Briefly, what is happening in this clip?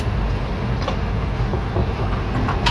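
Plastic and metal parts of a car door latch and handle assembly clicking and knocking as they are handled and worked out of the door.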